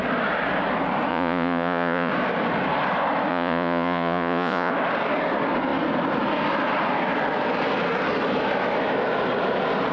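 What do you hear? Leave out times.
Rolls-Royce Pegasus turbofan of a Harrier jump jet running loud and steady: a broad rushing jet noise with a few faint tones that waver slowly in pitch.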